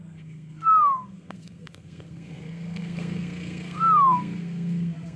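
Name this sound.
whistle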